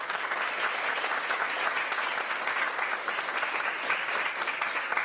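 An audience applauding with dense, steady clapping at an even level.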